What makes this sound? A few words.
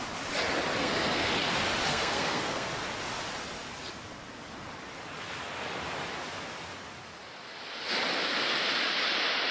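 ocean waves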